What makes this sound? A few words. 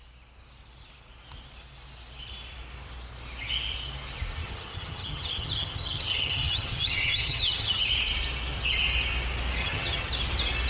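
birds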